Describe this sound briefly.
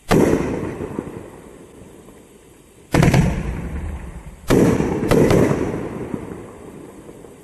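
Winda Jellyfish Aquarium 9-shot consumer firework cake firing.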